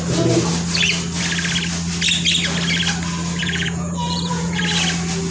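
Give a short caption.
Budgerigars chirping: a run of short, quick chirps.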